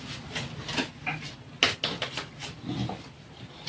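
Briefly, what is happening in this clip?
Cheese being grated on a small flat metal hand grater: a series of short, irregular scrapes.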